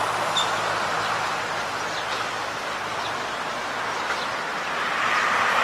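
Steady hiss of passing road traffic that eases in the middle and swells again near the end, with a few faint high bird chirps.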